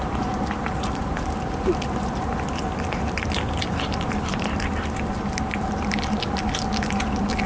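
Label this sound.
cat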